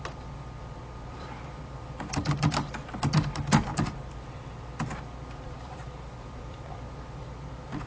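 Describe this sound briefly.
Typing on a computer keyboard: short runs of keystrokes broken by pauses, about seven bursts in all.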